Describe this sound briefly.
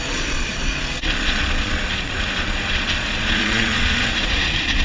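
Yamaha TT-R125's single-cylinder four-stroke engine running under way on a dirt trail, its pitch rising and falling repeatedly as the throttle opens and closes, with wind rumble on the microphone.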